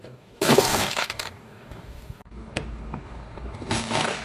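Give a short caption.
Small objects crushed under a car tyre.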